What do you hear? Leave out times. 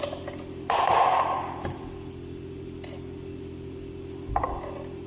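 Raw chicken drumsticks set into a glass bowl, knocking against the glass: about five sharp knocks, each with a short ring.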